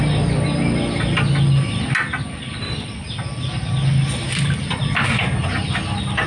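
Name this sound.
rooster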